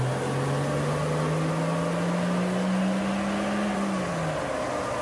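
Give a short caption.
Turbocharged Toyota 1HZ straight-six diesel running steadily under load on a chassis dyno.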